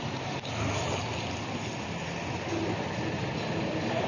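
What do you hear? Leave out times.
City street traffic: motorcycles and a jeepney moving slowly past, a steady mix of engines and tyre noise.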